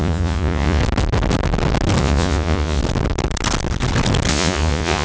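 Colossus wooden roller coaster train rattling and rumbling along its track at speed, heard from on board, very loud and distorted, with wind rushing over the microphone.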